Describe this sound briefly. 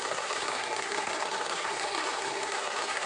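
Electric sewing machine running at steady speed while a seam is stitched, in two long runs with a short stop in between; it is a bit noisy, with a faint steady whine.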